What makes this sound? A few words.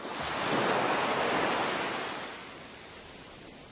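ocean waves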